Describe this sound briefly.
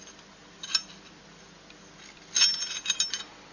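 Forged iron ring and hook clinking together as they are handled.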